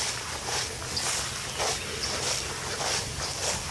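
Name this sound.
footsteps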